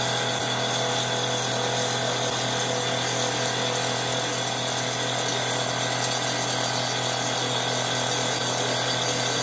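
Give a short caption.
CNC wood lathe turning a wooden baseball bat with a spinning circular saw blade as its cutter: the lathe spindle and blade motor run steadily while the blade cuts wood along the bat.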